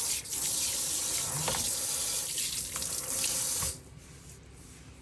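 Kitchen faucet spraying water into a stainless steel sink, with a few low knocks. The water is shut off suddenly about four seconds in.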